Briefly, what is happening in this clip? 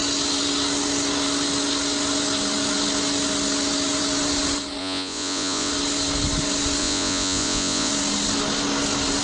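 Pressure washer running steadily, its motor holding one constant hum under the hiss of the water jet blasting dirt off concrete paving slabs.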